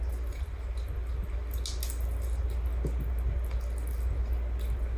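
Wet, squishy tearing and chewing of rotisserie chicken eaten by hand, with scattered soft clicks and a sharper crackle about two seconds in, over a steady low hum.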